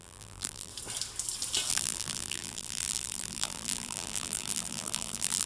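Engine coolant gushing out of a disconnected lower coolant hose and splashing down as the cooling system drains, starting about half a second in.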